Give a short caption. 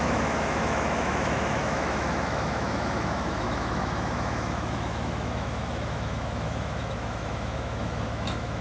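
Diesel engines of Peterbilt heavy rotator wreckers running with a steady low hum.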